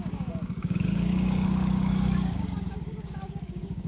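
Small motorcycle engine idling with a fast, even low pulse. About a second in it is revved and held higher for a second and a half, then drops back to idle.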